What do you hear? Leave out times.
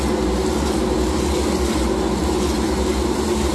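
Field of NASCAR stock cars with V8 engines droning steadily as they lap the track.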